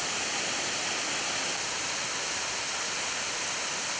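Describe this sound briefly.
Waterfalls pouring down rock ledges: a steady, full rush of falling water, its tone shifting slightly a few times.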